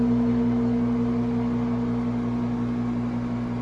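Steady hum of a ventilation fan: a constant low electrical drone with an even hiss of moving air, unchanging throughout.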